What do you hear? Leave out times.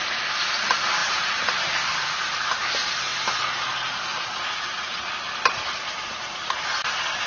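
Chicken, broccoli and yellow pepper sizzling in a pan over a gas flame, stirred by hand, with a utensil clicking against the pan now and then.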